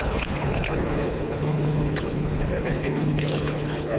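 A steady low engine hum, with scattered small clicks and rustles of handling close to the microphone.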